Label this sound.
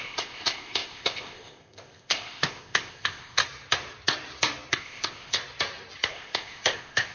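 mallet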